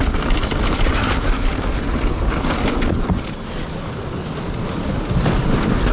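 Orbea Rise electric mountain bike running fast down a dirt trail: tyre noise, frame and drivetrain rattle, and wind on the camera microphone. About three seconds in there is a sharp knock as the wheels come onto a wooden slat bridge. The ride is quieter on the boards for a couple of seconds, then the rattle and clicks pick up again.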